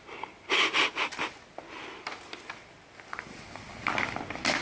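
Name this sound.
paper bag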